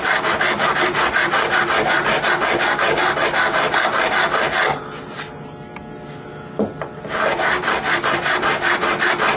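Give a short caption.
A fret crowning file rasping back and forth over a guitar's fret wire, rounding the fret's crown. There are three spells of quick, even strokes with two short pauses between them.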